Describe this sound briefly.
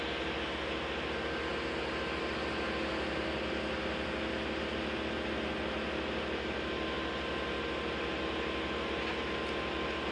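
Large wood chipper running loud with brush going through, with a few sharp cracks of wood being cut.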